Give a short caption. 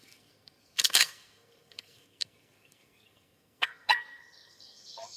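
Turkey yelping.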